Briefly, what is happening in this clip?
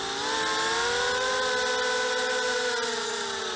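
ZMR250 racing quadcopter's four Cobra 2204 1960kv brushless motors and Gemfan 5030 propellers whining in flight, heard close from the quad's onboard camera. The pitch dips sharply several times and climbs back as the throttle is eased off and opened again.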